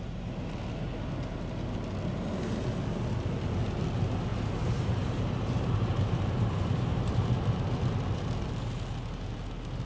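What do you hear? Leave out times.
Automatic soft-touch car wash working over a car, heard muffled from inside the cabin.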